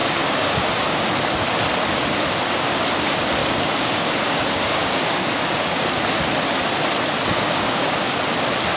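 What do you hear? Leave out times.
Shallow, fast river rushing through rapids over rocks and boulders: a steady hiss of white water.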